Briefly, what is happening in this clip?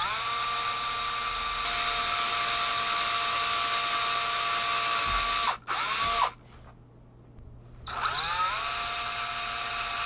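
DeWalt XRP cordless drill drilling into thin hardboard panels.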